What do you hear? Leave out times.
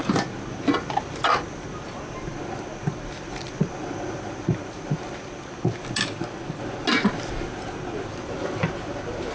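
Kitchen clatter at a food stall: metal utensils knocking and clinking against pots, pans and dishes in scattered, irregular strikes, a handful of them louder clanks, over a low steady background noise.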